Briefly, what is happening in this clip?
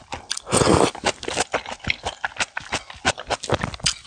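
Close-miked chewing of a mouthful of tteokguk (rice cake soup): dense wet mouth clicks and smacks.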